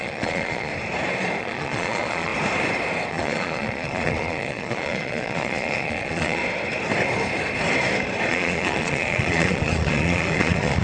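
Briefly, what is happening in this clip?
Inline skate wheels rolling steadily over rough asphalt, a continuous rolling noise.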